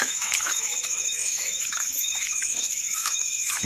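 Eating sounds: chewing and a few short clicks as a hand mixes rice and curry on a steel plate, over a steady high-pitched hiss.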